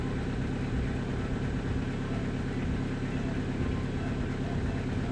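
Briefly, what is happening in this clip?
Fiat Scudo van engine idling steadily, heard from inside the cab.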